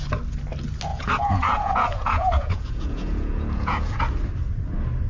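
Pit bull–type dog panting close by with her tongue out.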